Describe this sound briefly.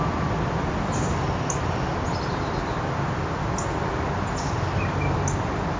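Small birds chirping: short, high, falling chirps, scattered irregularly and sometimes several in quick succession, over a steady background noise with a low hum.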